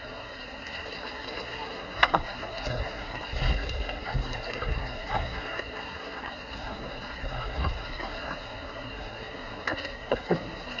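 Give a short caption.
Kayak on open water: wind buffeting the microphone and water slapping against the hull, with scattered short knocks.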